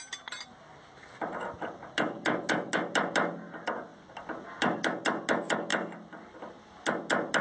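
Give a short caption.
Metal hand tool worked on the steel hub nut of a tractor trolley wheel: a short ringing clink.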